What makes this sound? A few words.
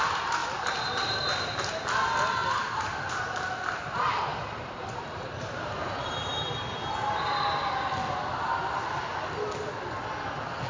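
ball bounce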